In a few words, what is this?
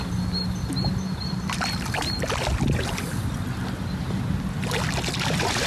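fish splashing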